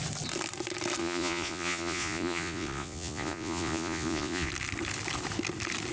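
Hands crushing and crumbling red sand and cement clumps in a bowl: dense, irregular gritty crunching and crackling as the lumps break and the dry powder sifts down.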